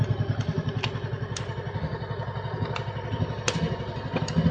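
Honda Shadow Sabre 1100 V-twin engine running at low road speed, a steady pulsing rumble, with a few sharp ticks scattered through.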